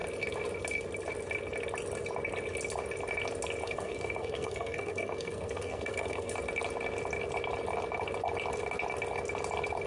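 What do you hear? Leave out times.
Keurig K-Duo brewing a single-serve K-cup.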